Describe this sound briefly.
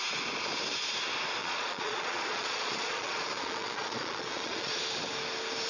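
Airbus A320neo turbofan engines running at low taxi thrust as the jet rolls slowly along the runway: a steady rushing noise with several high whining tones held above it.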